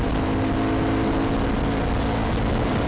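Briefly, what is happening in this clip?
Bashan quad bike's engine running at road speed.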